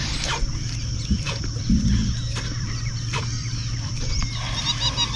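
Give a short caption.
Marsh ambience: a steady high-pitched insect drone with many short animal chirps and calls scattered through it, and a low hum that comes and goes over the first two-thirds.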